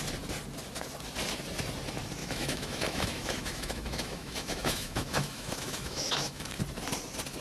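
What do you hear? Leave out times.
Cotton fabric being handled and rustled, with scattered light clicks and taps, as a sewn cloth pouch is turned right side out and smoothed flat on a cutting mat.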